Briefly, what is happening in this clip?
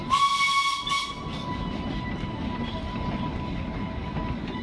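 A narrow-gauge steam locomotive and its goods wagons running past at close range. Its exhaust beats fade early on.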